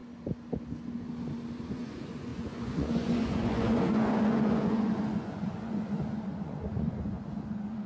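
A motor vehicle passes close by, its engine hum and tyre noise rising to a peak about halfway through and then slowly fading.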